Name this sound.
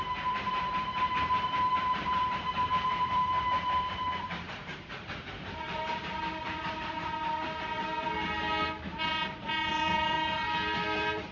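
steam train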